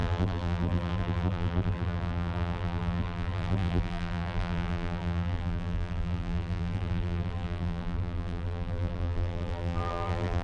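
Steady low wind rush buffeting an action-camera microphone on a moving fixed-gear bike, mixed with road and traffic noise. A brief faint pitched sound comes through about nine and a half seconds in.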